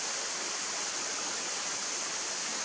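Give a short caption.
Shallow stream running over rocks and small riffles: a steady, unbroken rush of water.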